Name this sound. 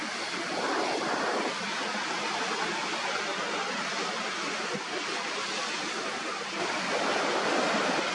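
sea waves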